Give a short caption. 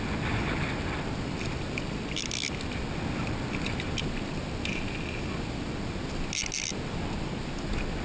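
Baitcasting fishing reel whirring in four short bursts.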